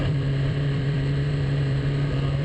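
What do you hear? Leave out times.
Motorcycle engine running at steady road speed, with wind rushing past the bike-mounted camera.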